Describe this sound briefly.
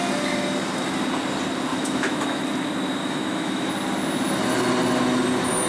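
Berlin U-Bahn A3-series small-profile train at the platform.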